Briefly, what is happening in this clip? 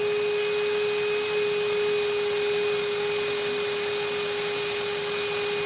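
Canister vacuum cleaner switching on.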